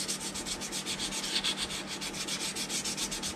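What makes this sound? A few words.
sandpaper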